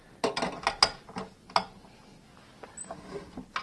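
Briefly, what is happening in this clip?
Stainless steel mixing bowl and flat beater clanking and clicking as they are fitted onto a stand mixer: a quick run of sharp metal knocks.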